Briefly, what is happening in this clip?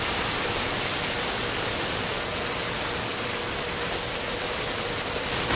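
Beef steaks sizzling in a hot grill pan with butter and garlic: a steady frying hiss, swelling louder briefly a few times, with a faint steady hum underneath.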